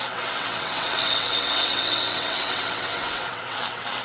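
Vertical milling machine with its spindle running as an end mill plunges down through gummy cast aluminium jig plate, a steady machining noise. A thin high whine joins about a second in and drops away near the end.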